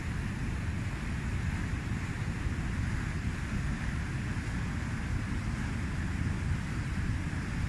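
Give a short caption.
Floodwater rushing over a river weir and churning through the rapids below, a steady heavy roar.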